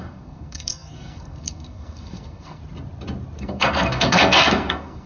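Steel bolts and nuts clinking as they are handled: a sharp metallic clink with a brief high ring about half a second in, a few light ticks, then about a second of rattling, rustling clatter near the end.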